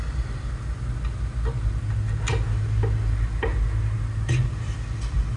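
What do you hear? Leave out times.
Hobby servo in a robot arm driving the arm joint: irregular small clicks and ticks.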